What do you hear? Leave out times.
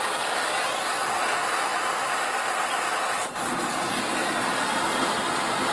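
Steady hiss of a hand-held propane torch flame aimed into a homemade propane forge while its burner is being lit.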